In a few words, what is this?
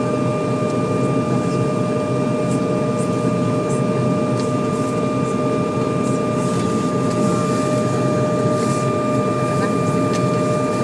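aircraft cabin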